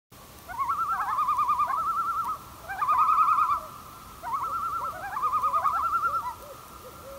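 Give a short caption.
Wild bird calls.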